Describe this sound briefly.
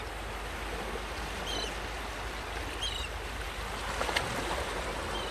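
Small waves breaking and washing up onto a sandy beach.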